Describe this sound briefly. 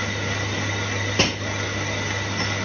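Metal lathe running steadily while a cutting tool turns the face and bore of a disc harrow hub, with a low hum. About ten sharp metallic clicks come at uneven intervals over the top.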